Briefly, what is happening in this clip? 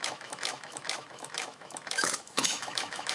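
Half-scale model Olds hit-and-miss gas engine running slow: a rapid, steady clicking.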